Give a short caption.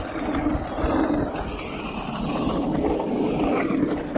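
Riding noise from a Giant Reign E+ electric mountain bike on a dirt flow trail: wind rushing over the camera microphone and tyres rumbling over the ground, with a steady hum from the Yamaha drive motor.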